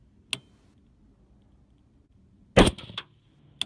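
A single rifle shot from a .223 AR-15 fitted with a muzzle brake, a little under three seconds in, trailed by a short echo. A sharp click comes about half a second in and another just before the end.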